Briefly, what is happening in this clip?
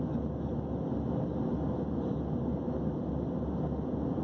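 Cabin noise of an Airbus A321 airliner in climb, heard from a window seat by the wing: a steady low rumble of the engines and rushing air, even throughout.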